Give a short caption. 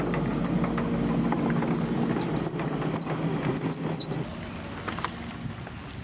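Diesel engine of an excavator running with a steady low drone.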